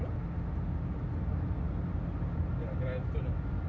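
Steady low road and engine drone heard inside a car's cabin while driving through a road tunnel, with a faint voice murmuring now and then.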